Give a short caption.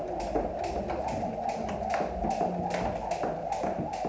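Jump rope skipping on a concrete floor.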